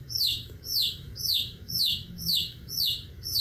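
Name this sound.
chick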